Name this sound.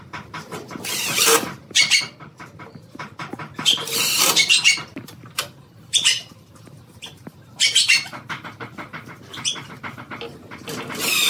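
impact driver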